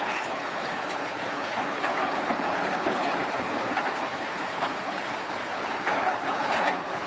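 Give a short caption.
Flood-swollen river rushing over boulders, a loud steady noise, mixed with the running of Kobelco hydraulic excavators working in the stream and scattered knocks.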